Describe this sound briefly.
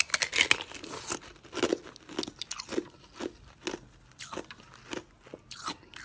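Clear ice cube bitten and chewed.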